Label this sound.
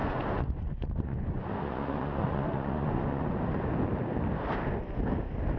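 wind noise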